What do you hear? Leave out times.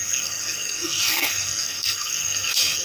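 Buttery sauce simmering in a wok with a steady hiss.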